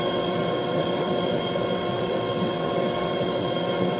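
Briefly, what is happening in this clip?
Dust collector running: a steady motor and impeller whine over air rushing into the open inlet.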